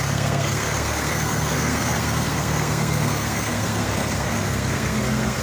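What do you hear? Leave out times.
Busy street traffic: motorcycles, cars and jeepneys running and passing close by.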